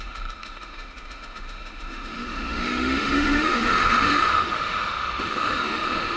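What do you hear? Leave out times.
Dirt bike engine running at low throttle, with a few sharp knocks as the bike rides over rough ground.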